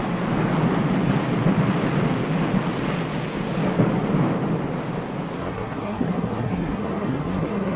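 A steady, rushing, rumbling noise with no distinct strikes or tones, swelling slightly now and then.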